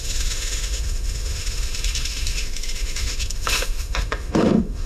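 Seasoning shaken from a shaker bottle onto raw fish fillets, a faint light pattering. Near the end come a few sharp clicks and one louder knock as the bottle and its cap are handled.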